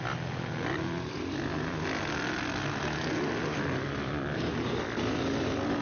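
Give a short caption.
Several motocross bikes racing on a dirt track, their engines revving up and down and overlapping, each pitch rising and falling as the throttle opens and closes through corners and climbs.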